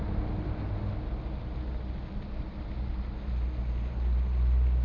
At the roadside, Traffic Sound, Fishpond, waterwheel sound
Sony PCM D50+ Soundman OKM II